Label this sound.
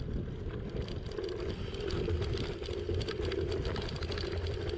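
bicycle tyres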